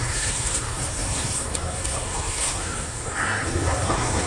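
Outdoor background of faint, distant people's voices over a low steady rumble.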